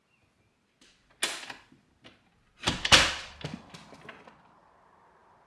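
A handful of short knocks and clatters, the loudest about two and a half seconds in, trailing off into a faint steady noise.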